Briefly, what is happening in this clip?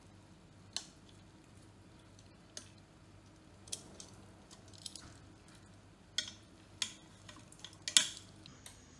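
Wooden chopsticks and metal tongs knocking and clinking against the inner pot of a Ninja Foodi pressure cooker while handling braised pork trotters in sauce.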